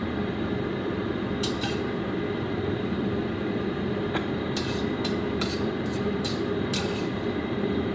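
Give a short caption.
Metal spatula scraping and clinking against a stainless steel wok while stir-frying and scooping the food out, the clinks coming singly and in quick clusters over a steady low hum.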